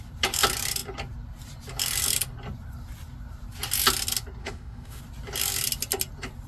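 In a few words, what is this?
ratchet wrench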